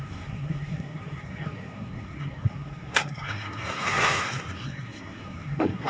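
A fishing boat's engine running with a steady low hum. A sharp click comes about three seconds in, followed by a brief rushing swell of noise, and faint voices near the end.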